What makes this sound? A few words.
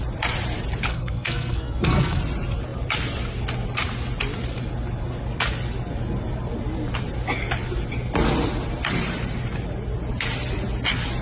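drill rifle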